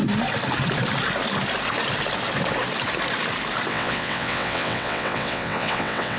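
Steady outdoor hiss of ambient noise, with a brief low thump at the very start and a few faint ticks.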